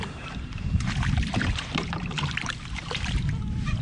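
A small trout splashing at the surface beside a kayak as it is reeled in and swung up out of the water on the line, with many short sharp splashes and clicks. Wind rumbles on the microphone underneath.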